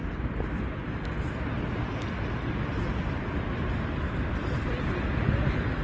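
Steady low rumble of outdoor background noise with faint voices in the distance.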